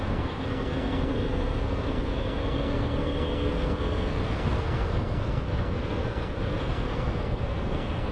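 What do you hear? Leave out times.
Yamaha MT-07's parallel-twin engine running at a steady road-speed cruise, its pitch drifting gently up and down with small throttle changes, under heavy wind rush on the microphone.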